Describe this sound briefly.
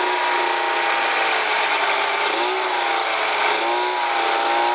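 Snowmobile engine running under way, its pitch rising and falling with the throttle, over a steady hiss of wind and track noise.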